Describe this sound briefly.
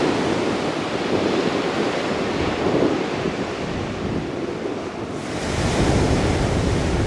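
Sea surf washing onto a pebble beach, with wind buffeting the microphone.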